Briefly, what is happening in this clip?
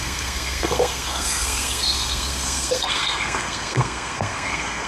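Beer bottle being opened.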